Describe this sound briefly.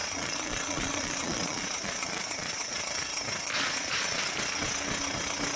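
A small ball set circling in a shallow metal bowl, giving a continuous rattling rumble while the bowl rings steadily in high tones.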